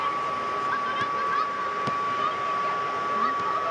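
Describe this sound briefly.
Players' voices calling and shouting in short bursts across a football pitch inside an air-supported dome, with a few louder shouts, over a steady high-pitched hum.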